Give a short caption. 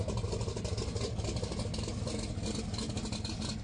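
Loud drag-race car engine running hard at the strip, revs rising and falling.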